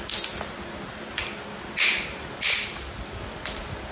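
Sharp stone-on-stone clicks of a hammerstone striking a chert core to knock off flakes: three loud strikes, near the start, at about two seconds and just after, with a couple of fainter taps between.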